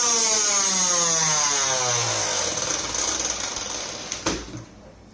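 Butterfly Matchless 750 W mixer grinder with its centrifugal juicer jar fitted, the motor spinning down: its whine falls steadily in pitch and fades over about three seconds. A sharp click comes near the end.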